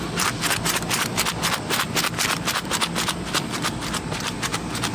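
Small hard objects rattling inside a kiss-lock coin purse as it is shaken by hand, a quick, uneven run of clicks starting about half a second in.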